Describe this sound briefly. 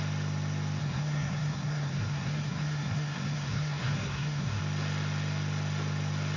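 Hot-air reflow station running.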